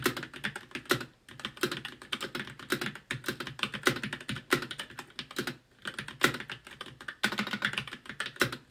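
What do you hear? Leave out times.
Keychron K6 mechanical keyboard with Gateron G Pro Red linear switches being typed on quickly: a dense, continuous run of keystroke clacks, broken by a couple of brief pauses.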